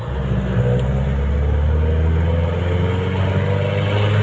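Jeepney's diesel engine heard from inside the passenger cabin, picking up about a third of a second in and then running steadily.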